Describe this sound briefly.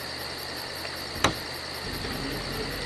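Night insects chirping in a steady chorus with a fast pulsing high trill.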